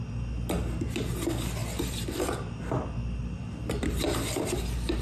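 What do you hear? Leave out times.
A measuring cup scooping and scraping flour, with scattered knocks and taps of the cup against the container.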